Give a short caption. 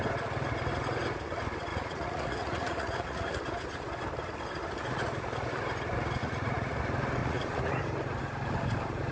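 A vehicle's engine running steadily, heard from on board as it drives along, with a constant low hum and road noise.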